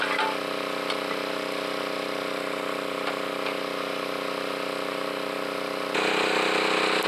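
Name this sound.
machine hum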